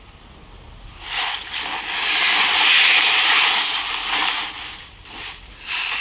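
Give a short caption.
Bedsheets and duvet rustling as two people shift in bed.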